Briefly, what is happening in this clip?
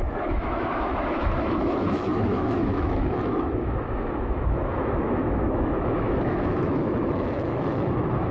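Loud, continuous roar of a twin-engine Sukhoi Flanker-type fighter jet flying past, swelling and easing as it manoeuvres.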